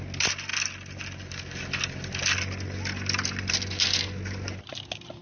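Thin bamboo sticks clattering and knocking together as they are handled and gathered into a bundle, with one sharp crack about half a second in. A low steady hum sits underneath and cuts off near the end.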